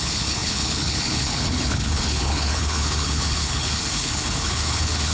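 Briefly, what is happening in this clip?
Steady rushing hiss of muddy water flooding through a LEGO sandbox town.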